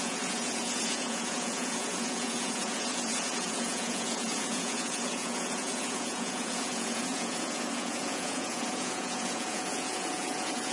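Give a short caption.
Double-head CNC laser cutting machine running while it cuts MDF: a steady rushing noise of its air assist and exhaust fan, with a faint steady whine underneath.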